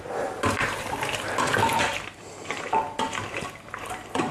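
Penne and broccoli being stirred in a stainless steel pot with a little simmering broth: soft wet stirring with scattered light clinks of metal against the pot.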